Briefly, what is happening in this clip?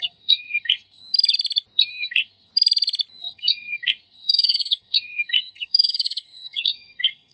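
Prinias (prenjak), male and female, calling in a noisy back-and-forth.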